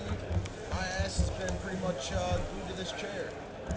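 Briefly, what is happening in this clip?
Indistinct voices of people talking in the background, with a series of low knocks from card packs and a box being handled on a table.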